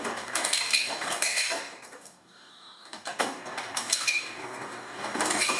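Ice cubes dropping and clattering into a drinking glass from a refrigerator door's ice dispenser, in several bursts of rapid clinks with short pauses between them.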